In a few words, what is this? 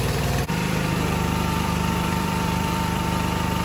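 tractor engine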